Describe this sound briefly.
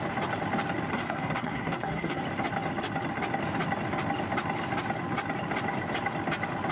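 Fowler steam ploughing engine running under load, its flywheel turning and winding drum hauling in the plough cable: a loud, continuous mechanical clatter with a rapid even beat and a steady whine.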